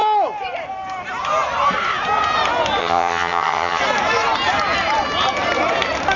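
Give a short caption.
Football spectators yelling during a play.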